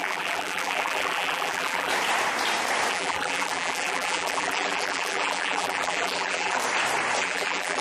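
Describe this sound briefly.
Audience applauding, breaking out all at once and holding steady.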